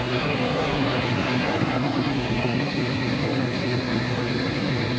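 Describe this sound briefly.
Hino concrete mixer truck's diesel engine running steadily at a constant speed, driving the turning drum while it is loaded with concrete from the plant hopper.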